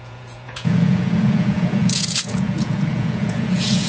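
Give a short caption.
Cooking sounds.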